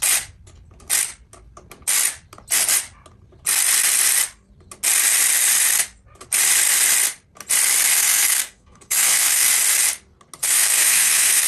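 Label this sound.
ratchet wrench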